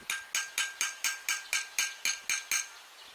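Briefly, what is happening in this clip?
Rapid, even tapping of a steel spanner on a tractor's gear-shift mechanism.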